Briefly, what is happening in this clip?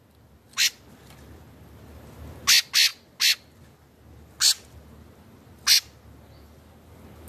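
Rufous-bellied thrush giving short, sharp call notes, about twenty of them, irregularly spaced and often in quick pairs.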